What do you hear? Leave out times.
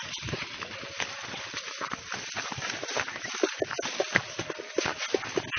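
Footsteps and rustling as people push through dense undergrowth: irregular crackles and snaps of leaves and twigs.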